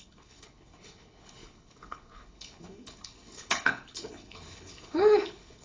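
Wet squelching and small clicks of fingers mixing rice and curry on plates and of eating by hand, with a sharper clatter about three and a half seconds in. A short voiced "mm" that rises and falls in pitch comes about four and a half seconds in and is the loudest sound.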